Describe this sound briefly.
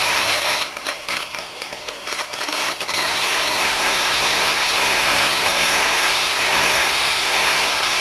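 Washing machine universal motor, fed from a microwave oven transformer, running flat out with heavy arcing at its brushes: a loud, harsh, crackling running noise.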